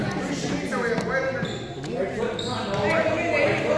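A basketball bouncing on a hardwood gym floor, under indistinct voices carrying through the large hall.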